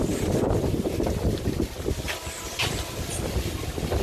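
Low, uneven rumble of a utility cart driving away over paving, mixed with wind buffeting the microphone; two short clicks sound a little past halfway.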